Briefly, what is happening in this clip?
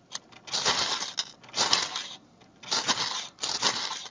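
A ferrocerium rod is struck with a scraper into a pile of wood shavings in a small steel fire box to light them.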